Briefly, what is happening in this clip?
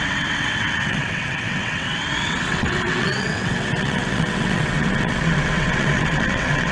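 Electric drive motor of a Helion Animus 18SC short-course RC truck whining, its pitch rising and falling with the throttle, over a steady hiss of tyres on pavement.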